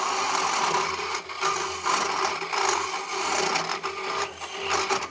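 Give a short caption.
Hollowing tool cutting inside a spinning red oak vessel on a wood lathe.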